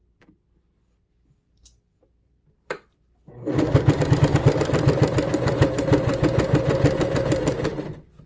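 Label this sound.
sewing machine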